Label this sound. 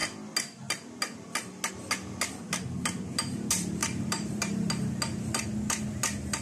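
hammer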